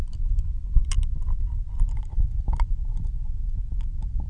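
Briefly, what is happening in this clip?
Ear-licking sounds close on a binaural dummy-head microphone, in the right ear: a low, muffled rumble of mouth and tongue against the mic's ear.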